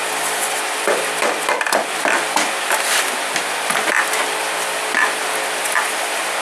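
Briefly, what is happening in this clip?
Dead-blow mallet knocking on the tabs of a KTM RFS engine's aluminium crankcase to split the case halves: bursts of quick blows with pauses between, over a faint steady hum.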